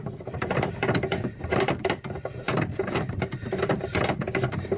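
Large plastic faucet mounting nut being spun off its threaded shank by hand: a rapid, irregular run of plastic clicks and scrapes.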